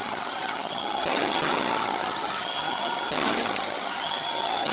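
Gunshots at a distance, four sharp cracks at uneven intervals: two close together about one and a half seconds in, one just past three seconds and a fainter one near the end. They ring out over a steady background din.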